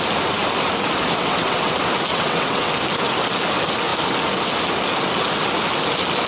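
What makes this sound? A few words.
rain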